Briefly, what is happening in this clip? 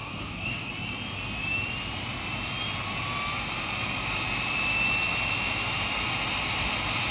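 Open hard disk drive, cover removed, spinning up.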